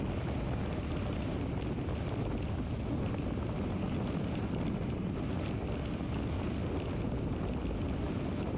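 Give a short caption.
Steady wind rush on the microphone with road and tyre noise from a car driving at speed along a highway.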